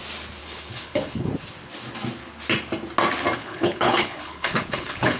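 A clear plastic bag of hard plastic Play-Doh molds and tools being handled: the bag crinkles and the pieces inside rattle and clack together, with a run of sharp clacks from about halfway through.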